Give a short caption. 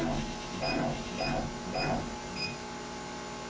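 Steady electrical hum of the powered-up CO2 laser cutter.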